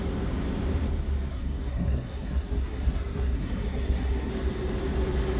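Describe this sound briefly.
Robin R2160 light aircraft's four-cylinder Lycoming piston engine and propeller running steadily, with a strong low drone and rushing air, heard from inside the cockpit.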